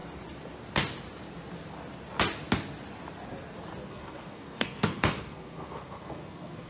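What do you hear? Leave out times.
Boxing gloves hitting a trainer's pads in combinations: a single punch.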